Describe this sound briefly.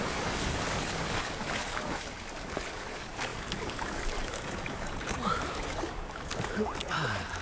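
Small waves breaking and water splashing around a plastic kayak as it is waded out through the shore break, with wind noise on the microphone.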